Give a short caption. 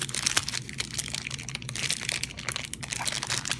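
Thin clear plastic bag crinkling in the fingers as it is handled and worked open around a small toy figure: a rapid, irregular run of crackles.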